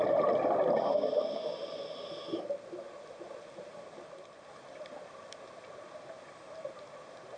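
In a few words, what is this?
scuba bubbles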